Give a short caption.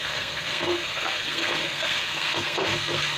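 Chicken and banana blossom sizzling in a stone-coated nonstick wok, stirred with a spatula.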